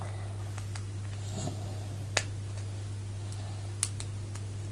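Small toy pieces and tweezers handled by hand: a few scattered sharp clicks, the loudest about halfway through, over a steady low hum.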